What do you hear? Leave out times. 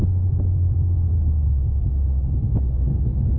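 Bowler Challenge Defender's P300 2-litre turbocharged four-cylinder petrol engine through a QuickSilver sport exhaust with quad carbon tips, accelerating on the road. The note rises in pitch as it pulls through two gears, dropping at each upshift.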